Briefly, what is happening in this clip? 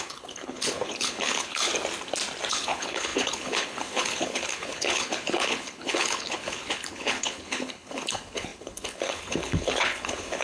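Close-up mouth sounds of eating okra soup with meat and fufu by hand: a steady run of wet chewing, lip-smacking and finger-licking clicks.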